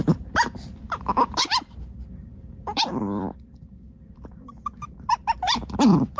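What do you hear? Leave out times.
Dogs barking in short, sharp, irregular yaps.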